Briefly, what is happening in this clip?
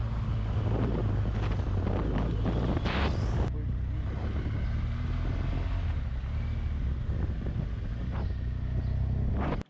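Adventure-touring motorcycle engine running steadily under way on a dirt track.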